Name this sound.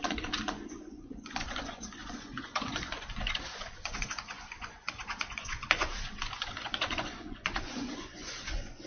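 keyboard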